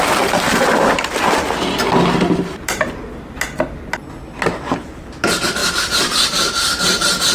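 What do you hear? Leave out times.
Hand tools working an old wooden beehive box: a hive tool prying and a scraper rubbing and scraping the bare wood in bursts of strokes and clicks, including a run of quick, even scraping strokes.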